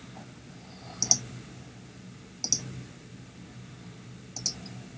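Three faint computer mouse clicks, each a quick double tick of press and release, one to two seconds apart.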